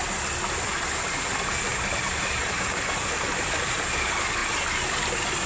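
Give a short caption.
Steady rush of shallow stream water as a Traxxas TRX-4 RC crawler wades through it, an even hiss with no clear motor pitch.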